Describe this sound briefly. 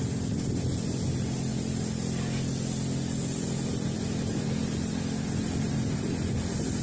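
Paint spray gun hissing as it sprays paint, over the steady hum of a motor running, probably the machinery that supplies the air.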